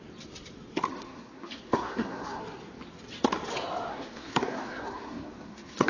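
Tennis rally: six racket strikes on the ball, about one every second and a half, several of them followed by a player's short grunt.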